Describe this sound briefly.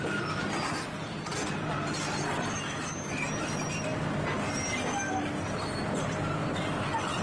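Demolition excavators' diesel engines running steadily, with short high-pitched metal squeals and scrapes and occasional crunches and knocks of breaking concrete and steel.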